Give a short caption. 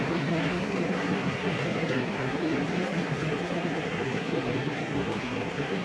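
Vande Bharat Express electric train set standing at the platform, its on-board equipment giving off a steady hum with a constant mid-pitched tone, over a background of voices.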